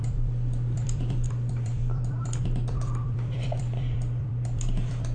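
Scattered light clicks of a computer mouse and keyboard being worked, over a steady low hum.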